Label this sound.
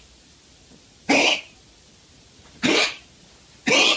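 dog cough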